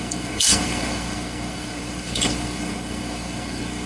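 A cigarette lighter struck: a short sharp rasp about half a second in, then a fainter double rasp near the middle.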